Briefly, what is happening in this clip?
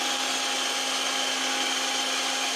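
Electric pipe threading machine's motor starting and running with a steady whine as it turns a threaded GI pipe.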